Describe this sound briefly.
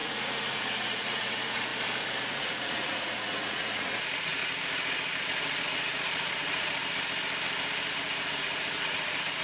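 The 22-horsepower V-twin engine of a homemade bandsaw sawmill runs steadily out of the cut, with the band blade spinning free.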